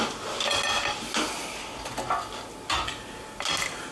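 A few light clinks and knocks, with short pauses between them, as toasted baguette slices are lifted off a metal tray and set down on a ceramic plate.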